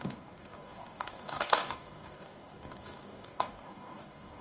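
Plastic cling film crinkling in a few short bursts as it is pressed and smoothed around the rim of a glass bowl, with one sharp tick about three and a half seconds in.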